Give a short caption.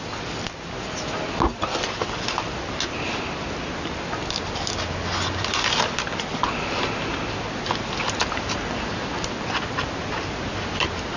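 Hands working paper and tape: scattered rustles of tape being laid and pressed down, with sharp snips of scissors cutting the tape strips.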